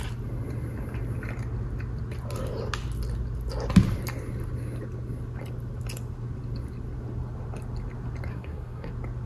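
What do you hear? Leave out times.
A person chewing a mouthful of microwaved chicken enchilada bake (chicken, corn tortilla, rice and beans), faintly.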